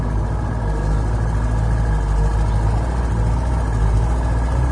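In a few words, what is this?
diesel engine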